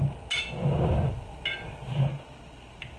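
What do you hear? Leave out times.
A metal lid-opening tool clinking against a glass canning jar and its metal lid while the jar is handled.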